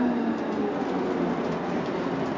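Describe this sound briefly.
Scania L113CRB bus running.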